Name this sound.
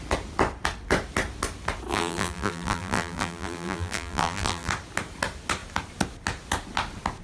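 hand pats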